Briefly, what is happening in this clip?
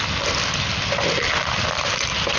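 Small shellfish in their shells sizzling in a hot frying pan, with shells clicking and clattering against the pan as a spoon stirs them. The sizzle and clatter grow louder in several stretches.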